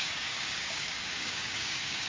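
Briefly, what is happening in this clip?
Stir-fried bracken fern and vegetables sizzling steadily in an oiled pan on low heat, with a few faint taps of the utensils.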